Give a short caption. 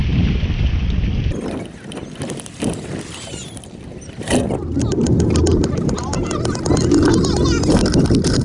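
Strong wind buffeting the camera microphone, mixed with water rushing and spraying off the hull of a Hobie 16 catamaran sailing fast.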